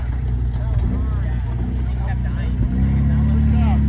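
Toyota pickup rock crawler's engine running at low revs, then throttled up about three seconds in, the engine note rising and getting louder as it pulls under load.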